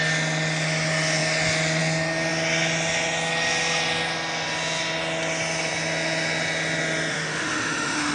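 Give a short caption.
Petrol-engined, four-blade Vario Dauphin radio-controlled model helicopter in flight: a steady engine and rotor drone.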